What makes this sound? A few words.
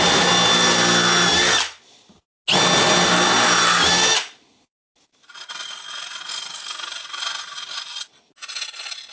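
drill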